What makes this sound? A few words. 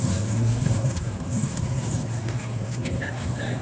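ambience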